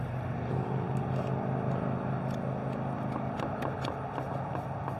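A steady low motor hum, like an idling engine, runs throughout. From about halfway in, a string of short sharp crinkles and taps comes from hands handling and pressing a label onto a plastic shrink bag around a whole chicken.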